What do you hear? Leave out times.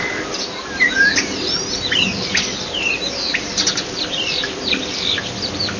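Small songbirds chirping and twittering over a steady background hiss.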